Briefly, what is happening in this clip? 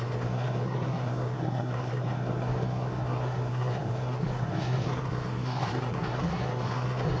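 Snowmobile engine running steadily at an even pitch, with a hiss of wind or track noise over it.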